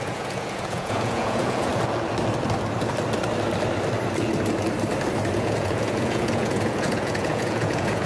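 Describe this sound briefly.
HO-scale model train running on its track: a steady whir of the small motor and rolling wheel noise, swelling slightly at times.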